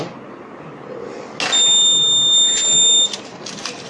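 Piezo buzzer on the project board's alarm circuit giving one steady, high-pitched beep of about a second and a half, starting just after a click a little past halfway through. Faint handling clicks from a matchbox come near the end.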